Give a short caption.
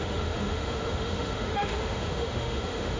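Car engine idling steadily, a continuous low rumble heard up close at the front of a 2019 Honda Accord.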